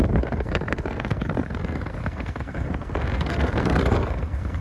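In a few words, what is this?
car wind noise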